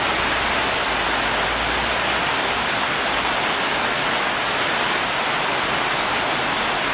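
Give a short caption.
Heavy rain falling steadily on the rooftops, a dense even hiss.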